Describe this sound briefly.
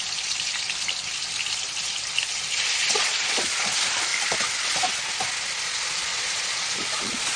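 Mutton pieces sizzling as they fry in hot oil in a metal karahi.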